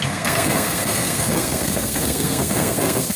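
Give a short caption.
Small steam engine of a ride-on steam lawnmower running, with a steady hiss of escaping steam.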